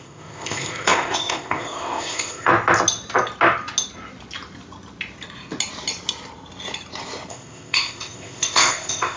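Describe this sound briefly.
Metal tongs and utensils scraping and clinking against a nonstick electric griddle pan and ceramic bowls as noodles are served, in scattered sharp clinks with quieter stretches between.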